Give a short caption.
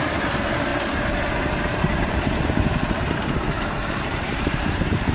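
Maxxi Bimo 102L combine harvester running steadily under load as it cuts and threshes standing rice.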